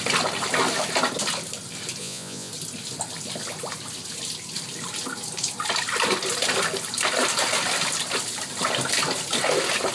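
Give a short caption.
A German Shorthaired Pointer's front paws slapping and splashing water in a shallow plastic tub as it paws at a floating tennis ball. The splashing is irregular, with a couple of quieter stretches.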